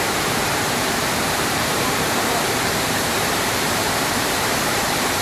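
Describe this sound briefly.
Steady, dense noise of a maize milling plant's machinery running.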